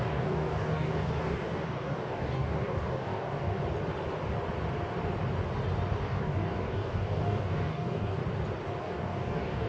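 Distant ATR 72 turboprop airliner's engines and propellers droning steadily as it rolls out on the runway after landing: a low hum under a steady rush of noise.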